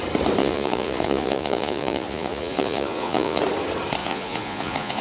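Fireworks crackling: a dense run of rapid small pops.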